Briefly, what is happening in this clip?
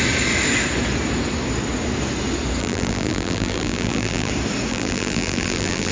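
A steady low rumble with a fainter hiss above it.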